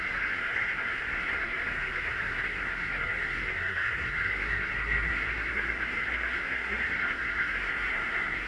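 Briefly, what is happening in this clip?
Steady rolling noise of a four-wheel OO gauge model wagon's wheels on the rails, heard close up from a camera riding on the wagon.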